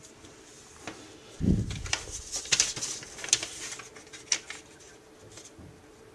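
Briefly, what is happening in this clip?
A square of origami paper being folded and creased by hand on a wooden table: intermittent rustling and crinkling with sharp creasing clicks, in three busier bouts, over a faint steady hum.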